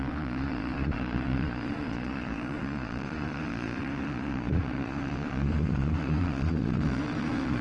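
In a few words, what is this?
jet airliner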